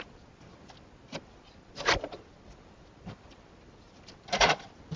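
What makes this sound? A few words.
handling noise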